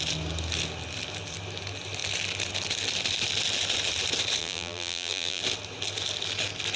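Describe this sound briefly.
Thin clear plastic sleeve crinkling and crackling as a plastic aquarium flower is pushed and pulled down inside it, in several spells of rapid crackling.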